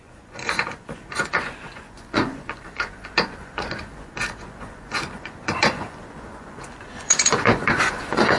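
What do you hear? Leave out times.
Scattered metallic clicks, knocks and clatter of a new sliding-door roller unit being handled and worked into the lower door track of a Renault Trafic / Vauxhall Vivaro van.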